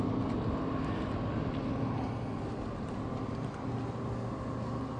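An engine running steadily nearby, a constant low hum with a little wind noise on the microphone.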